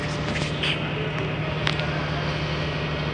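Steady low drone of ship's machinery heard from on deck, one low hum held unchanged under an even hiss.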